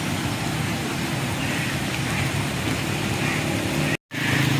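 Steady outdoor hiss of light rain on a wet road, with a low steady drone underneath. The sound cuts out for an instant about four seconds in at an edit, and the drone comes back steadier.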